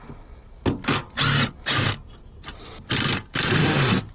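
Ryobi cordless driver running in several short bursts of a second or less each, with brief pauses between, as it backs screws out of a plate on a boat hull.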